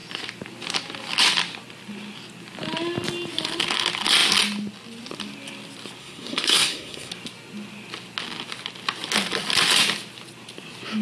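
Christmas wrapping paper crinkling as a toddler pulls at a present, with four loud short rips a few seconds apart as the paper tears off.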